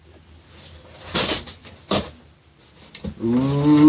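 Hands working at a large taped cardboard box: a short rustle, then a sharp click. Near the end comes a short, strained hum or groan of effort from the woman bending over the heavy box.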